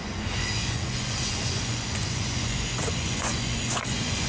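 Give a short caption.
CSX double-stack container train rolling past at a distance: a steady rumble of wheels on rail with a few faint high-pitched squeals.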